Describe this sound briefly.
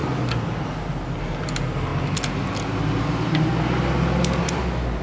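A steady low drone, with scattered sharp metallic clicks from a bar and socket being worked on the front pulley of a bare diesel engine on a stand as it is turned over by hand.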